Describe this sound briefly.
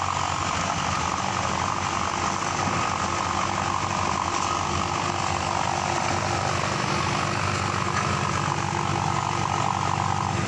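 Farm tractor engine running steadily as it pulls a trailer, heard from on board.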